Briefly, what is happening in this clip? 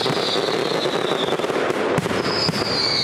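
Professional fireworks display.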